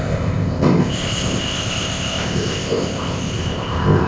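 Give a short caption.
Haas vertical CNC mill running with flood coolant splashing over the workpiece and vise.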